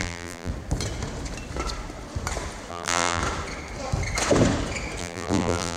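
Badminton singles rally: sharp racket strikes on the shuttlecock and shoe squeaks on the court floor, with two louder, longer bursts of noise from the hall about halfway through.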